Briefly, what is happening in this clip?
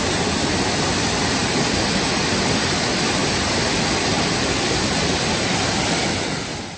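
Waterfall cascading over rock ledges into a pool: a steady rush of falling water.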